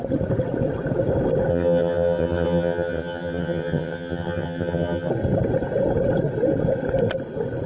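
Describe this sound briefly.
A scuba diver breathing through a regulator, heard underwater: a steady bubbling and gurgling.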